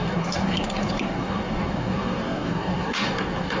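Liquid dripping and trickling from a small tipped glass into a glass mug, a few faint drips early on, then a sharper tap about three seconds in and another soon after.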